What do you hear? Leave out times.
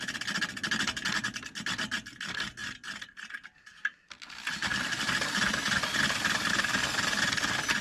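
Electric drill spinning a 1950s National Mower Company reel mower's cutting reel backwards against the bed knife, the blades grinding through valve grinding compound as the reel is back-lapped sharp.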